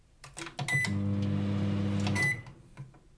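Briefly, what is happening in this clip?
Microwave oven beeping again and again, each beep a short high tone, with clicks and repeated runs of the oven's low hum starting and stopping.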